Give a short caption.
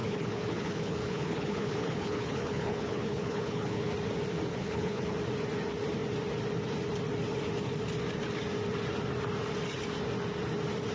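Cobblestones flowing steadily from the bottom of a stone pile into a steel-sided conveyor trough: a continuous rattle of stone over a steady machine hum.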